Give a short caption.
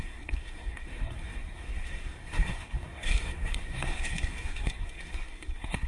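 Mountain bike riding fast down a rough dirt and rock trail: a steady rattle and crunch of tyres and bike over the ground, broken by several sharp knocks from bumps.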